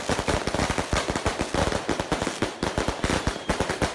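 Fireworks going off in a rapid, unbroken volley of loud sharp bangs, more than ten a second, starting just after the beginning.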